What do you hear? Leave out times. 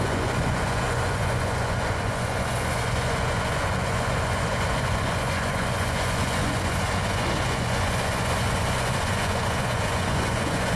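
Steady drone of diesel harvest machinery at work: a New Holland combine harvesting corn, with a tractor and grain cart working alongside, running evenly without a break.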